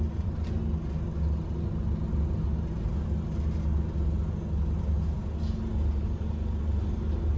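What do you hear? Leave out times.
Scania OmniCity double-decker bus running along the road, heard from inside the passenger saloon: a steady low rumble from its five-cylinder diesel engine, mixed with road noise.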